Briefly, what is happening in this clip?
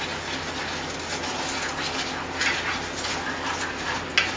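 A spoon stirring a thickening brown sugar and butter mixture in a pan.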